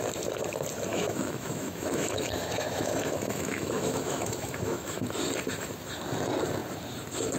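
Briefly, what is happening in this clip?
Newborn Entlebucher Sennenhund puppies suckling at their mother: faint, irregular wet sucking and smacking clicks with small squeaks.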